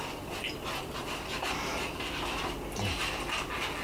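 Metal spoons scraping and clicking against bowls of chili while two people eat, the clicks coming irregularly. A short, low voiced 'mm' sounds about three seconds in.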